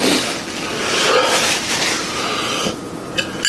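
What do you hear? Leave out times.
Metal fork clinking against the dishes while noodles are lifted with the fork and a wooden spoon.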